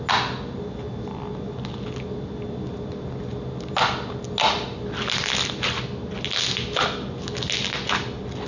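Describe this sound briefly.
Sharp clicks and pops from handling fluffy slime and a clear plastic tub.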